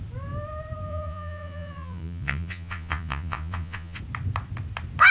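Conch shell (shankha) blown in long held notes that bend slightly in pitch. About two seconds in, a rapid, even pulsing starts, about six pulses a second, and two loud voiced bursts follow near the end.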